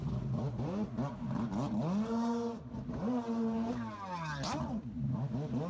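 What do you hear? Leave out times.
Kawasaki 550 stand-up jet ski's two-stroke twin engine revving up and down in quick bursts as it is thrown through freestyle turns.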